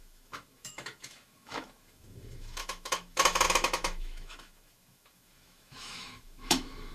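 Scattered light clicks and taps from hands handling a laptop's display panel and its plastic parts. A short crackling rasp comes a little past halfway, then a softer rustle with one sharp click near the end, as the tape and plastic shield over the display cable connector are worked loose.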